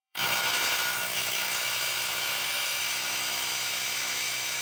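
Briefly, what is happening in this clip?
A power tool worked in three short trigger bursts.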